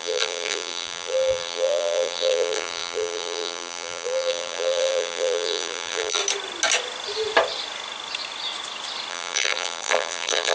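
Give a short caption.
Spanner and Allen key working the decompressor lock nut on a Petter PAZ1 engine's cylinder head as it is locked up.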